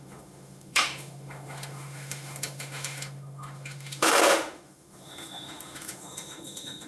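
Metal tools clinking against a Greaves engine's aluminium tappet cover as its bolts are undone with a 13 mm spanner: scattered light clicks, a sharp clink a little under a second in and a louder metallic clatter about four seconds in.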